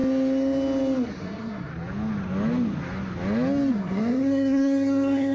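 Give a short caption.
Polaris Khaos snowmobile's two-stroke engine revving hard while ploughing through deep powder.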